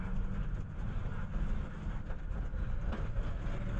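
Steady low rumble of a moving public passenger vehicle, heard from inside the crowded cabin.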